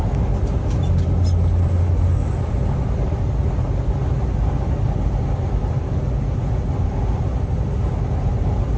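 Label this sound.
truck cab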